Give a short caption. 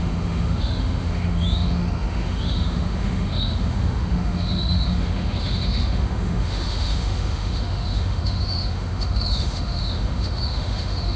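CSX diesel-electric freight locomotive approaching slowly.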